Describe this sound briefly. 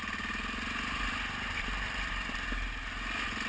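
Adventure motorcycle engine running at low speed on a steep rocky gravel track, with tyres scraping and crunching over loose stones.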